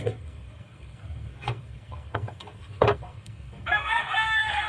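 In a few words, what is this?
rooster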